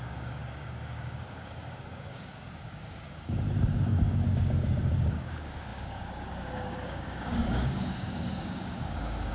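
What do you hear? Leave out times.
Diesel tractor-trailer leachate tanker pulling out and driving past.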